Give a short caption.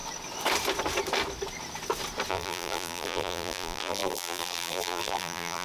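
Hands working fish free of a nylon gill net and handling them over a woven bamboo basket on a bamboo deck: irregular rustling, scraping and taps.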